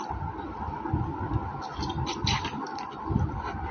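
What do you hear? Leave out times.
A person eating cooked chicken stomach by hand: wet, squishy chewing and biting sounds with a few sharp clicks, over a steady background hum.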